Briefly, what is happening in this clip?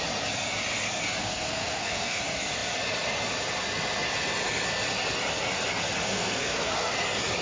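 Hand-held hair dryer running steadily, blowing air over a wet dog's coat.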